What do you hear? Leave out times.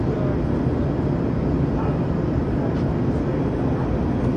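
Steady cabin noise inside an Airbus A321 in flight: the even drone of the jet engines and airflow, heaviest in the low range.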